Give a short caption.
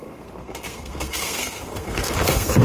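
A mountain bike rolls up a wooden kicker ramp and lands with heavy thuds on a foam crash mat.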